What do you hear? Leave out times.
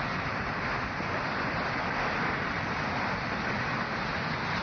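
A freight train of autorack cars rolling past, giving a steady rushing of steel wheels on rail.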